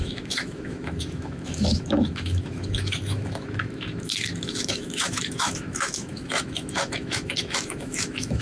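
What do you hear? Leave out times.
Close-miked chewing of a mouthful of rice and curry.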